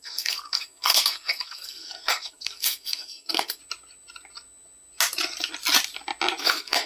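Cosmetics packaging being handled and opened: scattered crinkles and sharp clicks, a short lull a little past halfway, then a busier run of crackling.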